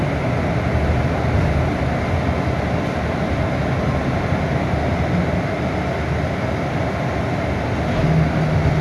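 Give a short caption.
Cabin noise inside a moving Mercedes-Benz O500U city bus: its rear-mounted diesel engine running steadily under road noise.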